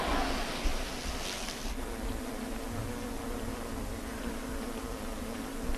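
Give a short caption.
Honeybee colony buzzing at close range, a steady hum.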